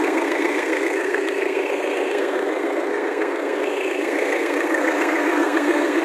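Small fishing boat's engine running steadily while the boat is under way, then cutting off suddenly near the end.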